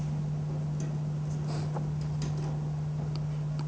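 Steady low hum in a quiet room, with a few faint ticks and light scratches from a pencil marking drywall beside a tape measure.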